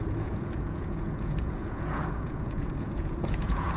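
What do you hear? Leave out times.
Road noise inside a moving car picked up by a dashcam: a steady low rumble of engine and tyres.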